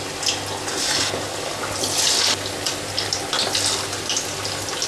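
Flour-battered chicken wings deep-frying in hot oil: a steady sizzle with frequent small crackles and pops.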